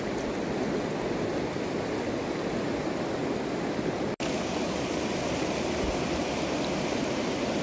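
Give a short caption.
Shallow river rushing steadily over stones, with a few faint clicks.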